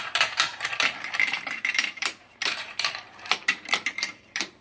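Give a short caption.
Glass marbles rolling and clattering through a plastic marble run: sharp clicks and rattles as they drop through tubes and hit track pieces.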